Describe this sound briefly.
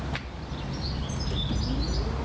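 Skoda Kodiaq's power tailgate working.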